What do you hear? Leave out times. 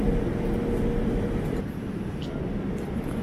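Steady airliner cabin noise aboard a Boeing 787-9: an even rushing drone of airflow and engines.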